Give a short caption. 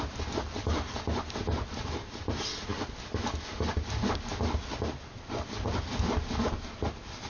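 Small curly-coated dog wriggling and rubbing itself against a fabric cushion.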